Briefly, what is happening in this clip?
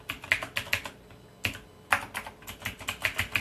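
Typing on a Razer BlackWidow Ultimate mechanical keyboard.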